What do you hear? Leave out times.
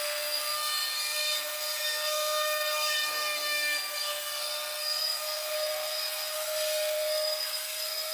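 Cordless drill running at high speed, boring into a 3/4-inch marine plywood cabinet door.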